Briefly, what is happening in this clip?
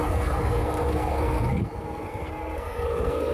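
Huina radio-controlled dump truck running.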